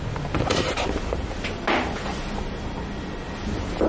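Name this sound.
knock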